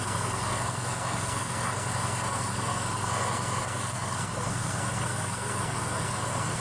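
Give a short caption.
Airbrush spraying a thin coat of gloss varnish onto a plastic scale model.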